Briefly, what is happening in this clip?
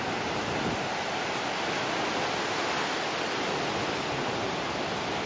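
Heavy surf breaking and whitewater rushing toward shore, a loud, steady wash of noise with no let-up.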